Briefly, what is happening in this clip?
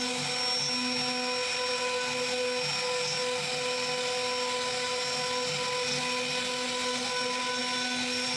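CNC router spindle running at speed with a steady whine while its carving bit mills a relief into a wooden plank, a rougher cutting noise wavering underneath as the bit works through the wood.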